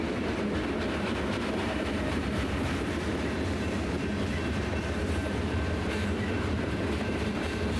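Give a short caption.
Freight cars of a long Union Pacific train rolling steadily past.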